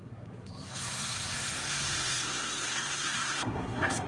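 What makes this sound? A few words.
drill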